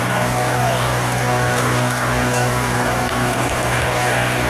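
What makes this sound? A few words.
hive frames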